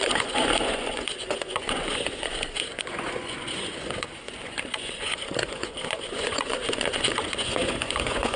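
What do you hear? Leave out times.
Mountain bike rattling and clattering down a rough dirt singletrack: a dense run of sharp, irregular knocks from the bike jolting over the trail, over a steady rushing noise.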